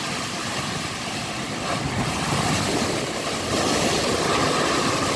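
Surf from rough high-tide waves breaking and washing over a concrete sea wall and its blocks: a steady rush of water that swells louder a little under four seconds in as a wave splashes against the blocks.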